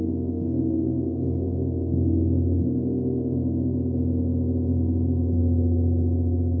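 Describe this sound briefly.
Large bronze gong played with two soft-headed mallets.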